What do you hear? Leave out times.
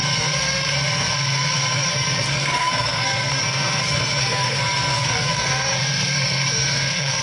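Caterpillar 297C compact track loader's diesel engine running steadily under load, powering a front-mounted hydraulic bush hog cutting through brush.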